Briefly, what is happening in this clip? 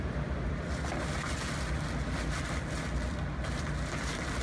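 Steady low hum and hiss, with a few faint rustles and clicks of plastic packaging and DVD cases being handled.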